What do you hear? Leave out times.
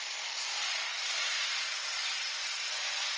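Trolley-mounted electric jackhammer chiselling up ceramic floor tiles: a continuous fast hammering rattle, with a few sharp cracks as tiles break loose.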